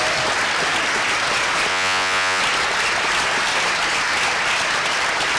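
Audience applauding loudly and steadily, a dense wash of many hands clapping in a theatre hall.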